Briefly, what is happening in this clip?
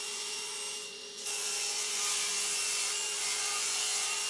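Table saw running with a steady whine while cutting Brazilian cherry stair treads.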